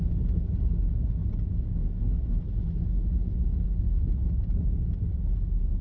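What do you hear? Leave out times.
Car driving along a road: a steady low rumble of engine and tyres.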